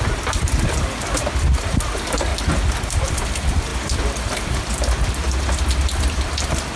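Heavy rain falling steadily, with many sharp ticks of single drops striking close by.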